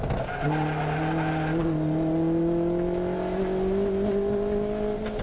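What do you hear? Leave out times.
Caterham Superlight's engine heard from the open cockpit under steady acceleration.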